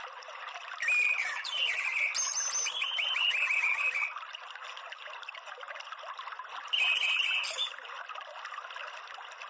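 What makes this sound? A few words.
thrush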